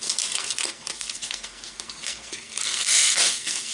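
Small plastic zip bag of diamond painting drills crinkling and clicking as it is handled and opened, then about three seconds in a brief rush of the drills pouring into a plastic tray.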